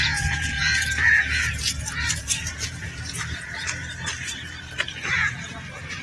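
Sheep and goats grazing close by: soft, irregular crunching and tearing as they crop and chew dry grass. Birds call a few times, most clearly about a second in and again about five seconds in.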